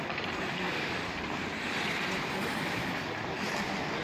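Ice skates scraping and gliding on the rink, with hockey sticks and a puck clacking. There is a sharp clack near the end.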